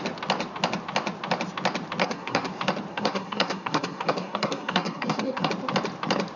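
Adult CPR training manikin clicking under chest compressions, one push after another in a rapid, even rhythm.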